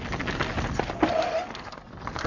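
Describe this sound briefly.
A full-suspension mountain bike setting off and riding past on a dirt trail: a few small knocks as the rider gets on.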